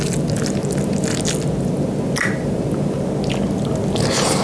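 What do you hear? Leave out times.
Close-miked eating sounds: chewing and wet mouth clicks, along with rice and dal being squished and mixed by hand on a plate. A steady low hum runs underneath.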